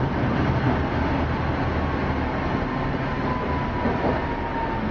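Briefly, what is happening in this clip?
Tatra T3 tram heard from inside the car while running along the track: a steady rumble of wheels and running gear with a low hum.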